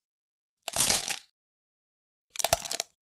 Sound effects > Objects / House appliances
sounds of bones breaking with eggshell crackings used audacity playing with pitches and speed, but most importantly: playing with the EQ filter, the main element of adding bass boost to your sound designs.